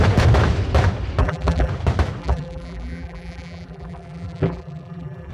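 Live-fire gunfire and shell explosions: a sudden dense volley of heavy blasts in quick succession for about two and a half seconds, then one more single blast near four and a half seconds in.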